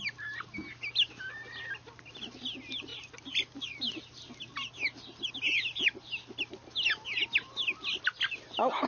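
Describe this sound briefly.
Young chickens peeping in quick, short, falling chirps with some lower clucks, busy and excited as they crowd to be fed bread by hand.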